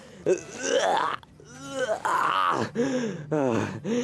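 A man's voice groaning and grunting with strain in about three drawn-out efforts, the pitch of each sliding up and down, as if struggling to pack hard snow.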